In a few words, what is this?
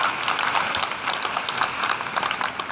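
applause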